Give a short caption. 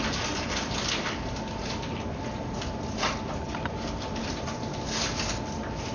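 Plastic candy wrappers crinkling in short, irregular bursts as several people unwrap candy by hand.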